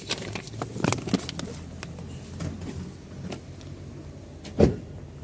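Getting out of a car: a paper bag crinkling and several clicks and knocks of the door and seat, then the car door shut with one heavy thump about four and a half seconds in, over a steady low hum.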